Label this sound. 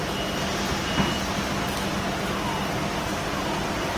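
reversing alarm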